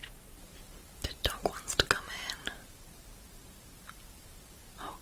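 A woman whispering quietly, with a cluster of short sharp clicks between about one and two and a half seconds in and a breathy whisper near the end.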